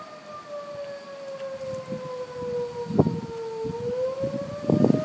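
Outdoor tornado warning siren wailing, its pitch falling slowly for about four seconds and then rising again. A few short low thumps come about midway and near the end.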